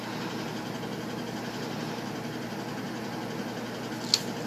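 Steady low mechanical hum of room background noise, with one short faint click about four seconds in.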